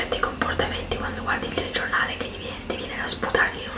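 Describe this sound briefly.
A woman whispering in Italian, in runs of words broken by short pauses.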